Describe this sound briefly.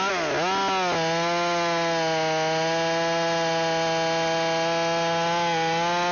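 Echo CS2511T two-stroke top-handle chainsaw, fitted with a straight pipe, running at high revs: a few quick throttle blips.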